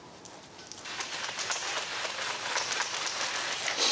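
Hand-pump sprayer spraying liquid onto a wet car door and sill. A pattering hiss starts about a second in and holds.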